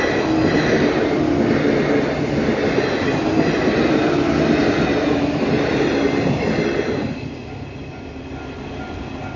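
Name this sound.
train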